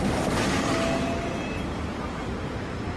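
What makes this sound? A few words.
tram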